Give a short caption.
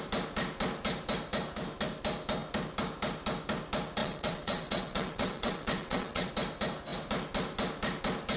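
Hammer blows forging a red-hot stainless steel spoon bowl on an anvil.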